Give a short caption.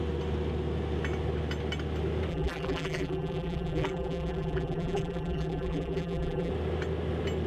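Compact excavator's diesel engine running steadily, with scattered light metallic clinks from the hydraulic drive attachment working a ground-anchor stake.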